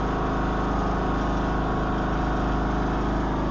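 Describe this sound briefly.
John Deere 102 lawn tractor's 17 hp Briggs & Stratton engine running steadily, freshly cold-started after its spring service.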